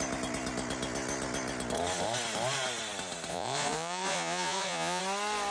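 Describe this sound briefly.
Ryobi 16-inch chainsaw cutting through hedge branches and leaves.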